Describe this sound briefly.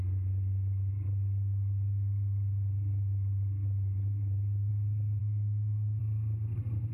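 Honda VTR V-twin motorcycle engine running at steady cruising revs, heard from the rider's seat.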